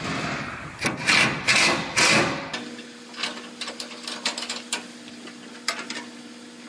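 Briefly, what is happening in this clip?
Cordless impact driver hammering fasteners into a truck bed's sheet-metal corner panel in short loud bursts.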